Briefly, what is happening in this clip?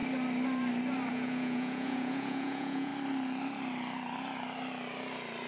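Duramax turbo-diesel V8 pickup pulling a sled at full throttle.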